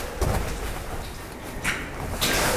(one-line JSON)
{"title": "Moyeuvre-Grande, France - Asphyxiant tunnel", "date": "2016-12-10 11:50:00", "description": "In the underground iron mine of Moyeuvre-Grande, walking towards the flooded part of the mine. There's a very-very strong lack of oxygen (16,4% to 15%). It's dangerous and you can hear me walking like a galley slave, with high difficulties to breathe. We know that we have no more than 10 minuts to verify the entrance of the called Delivrance tunnel, just because of the lack of oxygen. We encountered a defeat because we would need a boat. But a boat would mean more than 20 minuts, it's impossible, death would be near. The bip you hear is the oxygen detector and the level is so dreadful that we made a shut-down on the automatical alarm - it would be shouting everytime. It was, for sure, a critical incursion in this part of the mine. Finally, it took us 12 minuts to verify the impossibility to go beyond the asphyxiant gas district. Recorded binaural in a extremely harsh period, sorry that this recording is not perfect.", "latitude": "49.26", "longitude": "6.04", "altitude": "256", "timezone": "GMT+1"}